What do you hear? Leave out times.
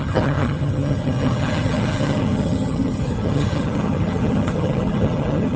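Hyundai HL757-7A wheel loader's diesel engine running steadily under load as the machine pushes earth and gravel with its bucket.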